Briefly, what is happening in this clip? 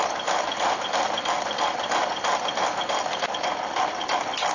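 Rhodes 7-inch metal shaper running, its ram stroking the cutting tool back and forth across a cast aluminum block on a light finishing pass about 10 to 15 thousandths deep: a dense mechanical clatter of many clicks with a faint high whine.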